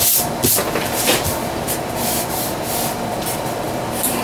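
Marker pen drawing on a sheet of paper: a few quick scratchy strokes in the first second and a half, then fainter, slower strokes.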